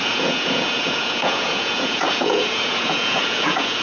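A few faint, sharp clicks and ticks over a low steady hiss, as a multimeter test probe is picked up and handled around the television chassis.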